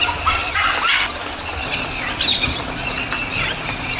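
Dholes making a string of short, high-pitched squeaks and whistles, thickest in the first second or so and sparser after. These are the strange calls of a territorial clash in which an alpha female drives off intruding females. A steady high insect drone runs underneath.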